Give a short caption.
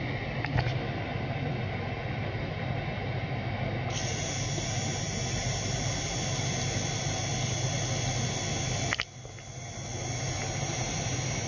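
Small electric pump running steadily with a low hum as it circulates water through tubing into an ultrasonic tank.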